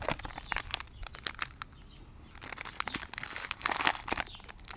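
Foil-and-plastic wrapper of a puffed-rice snack bar crinkling and tearing as it is peeled open by hand, in irregular crackles with a short lull about two seconds in.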